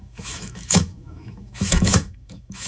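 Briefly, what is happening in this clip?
Plastic K'nex toy gun parts clacking as hands work its mechanism.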